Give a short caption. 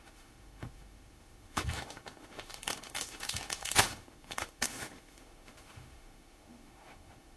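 Paper rustling and crinkling as hands flip through and flex small tear-off paper ticket pads.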